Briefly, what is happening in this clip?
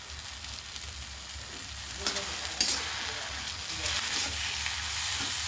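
Mashed potato masala sizzling in a black iron kadhai.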